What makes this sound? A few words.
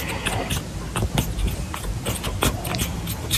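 puppy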